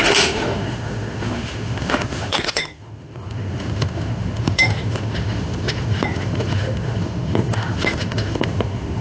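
Scattered light clinks and knocks of dishes being handled, about eight short sharp sounds a second or so apart.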